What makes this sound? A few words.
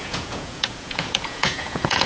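clicks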